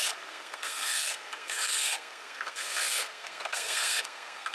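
Small cordless screwdriver driving screws into a pickup's plastic tailgate top plate, running in short bursts of about half a second, roughly once a second, with a whine that shifts in pitch as each screw seats.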